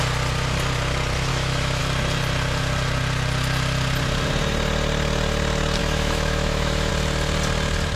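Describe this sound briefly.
ATV (four-wheeler) engine running steadily under load as it tows a boat on a trailer up a gravel portage road.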